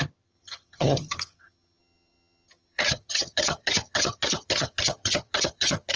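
A tarot deck being shuffled by hand. A few scattered card clicks and a soft thump give way, about two and a half seconds in, to a quick, even run of card slaps at about five a second.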